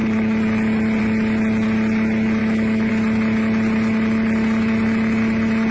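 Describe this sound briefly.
Small sport motorcycle's engine at high revs under hard acceleration.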